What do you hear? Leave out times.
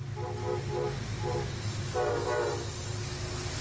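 Diesel locomotives passing close by, their engines droning low under repeated blasts of multi-note air horns, with wheel clatter on the rails. The sound changes abruptly several times as it jumps from one passing train to another.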